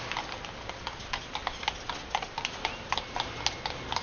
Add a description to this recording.
While walking towards the Ecotechnical Museum in Bubeneč we were joined by a pair of horses for a while. They were scared of passing cars and the coachman drove the horses into the tunnel. A train was just passing.